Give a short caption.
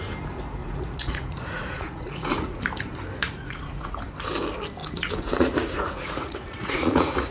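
Two people chewing and biting mouthfuls of chicken momo and black bean noodles eaten by hand, with irregular mouth clicks and smacks.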